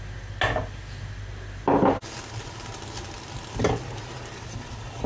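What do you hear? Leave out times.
A spoon clinking and knocking against glass bowls in scattered sharp taps. Later it is scraping and stirring melting white chocolate in a glass bowl set over a saucepan.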